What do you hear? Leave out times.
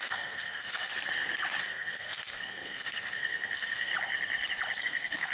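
A chorus of night insects trilling steadily in fast, even pulses.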